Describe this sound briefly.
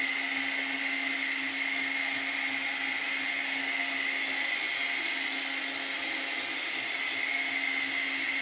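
Klenco Cyclone S510 low-speed single-disc floor polisher running steadily while polishing a marble floor: a constant motor hum with a steady high whine over a hiss.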